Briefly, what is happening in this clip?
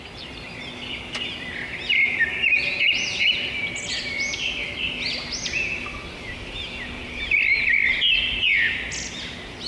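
Birds chirping: many short, quick calls overlapping, rising and falling in pitch, with a faint steady hum underneath.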